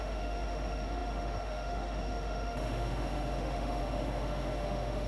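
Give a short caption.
EMD SD70ACe diesel-electric locomotive's V16 two-stroke diesel running steadily at high idle, a deep rumble under several steady tones.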